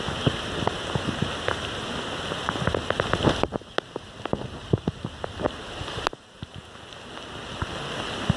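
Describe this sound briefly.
Outdoor storm noise on a handheld recording: a steady rushing hiss with many irregular sharp taps and clicks, the kind raindrops make striking the microphone. It breaks off abruptly several times where separate clips are joined.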